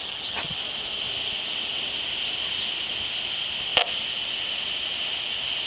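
Handheld RF meter's audio speaker giving a steady high-pitched hiss, broken by two sharp clicks, the louder one about four seconds in: the audible sign of a smart meter's RF transmission pulse.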